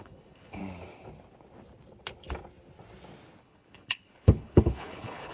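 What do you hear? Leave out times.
Metal clinking and rattling of braided stainless supply hoses and valve fittings being handled under a sink cabinet.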